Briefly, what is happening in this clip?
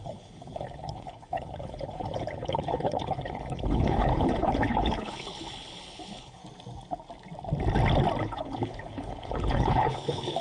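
Scuba diver's regulator breathing heard underwater.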